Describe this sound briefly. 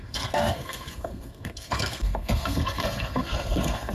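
Thin wooden rolling pin rolling flatbread dough on a round wooden board: faint scattered knocks and rubbing of wood on wood and dough.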